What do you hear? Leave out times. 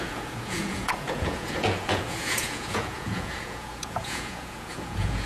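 Scattered light clicks and knocks in a quiet room.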